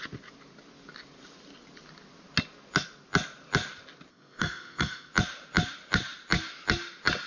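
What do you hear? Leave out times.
Nails being driven into wooden planks with the back of a hatchet. A few spaced blows come first.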